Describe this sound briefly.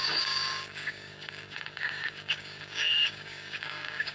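Medium-wave broadcast playing through the 1972 Videoton R5932 radio's loudspeaker, driven by its newly repaired germanium-transistor (AD162) power-amplifier channel. The programme comes through with crackles and clicks over a steady mains hum.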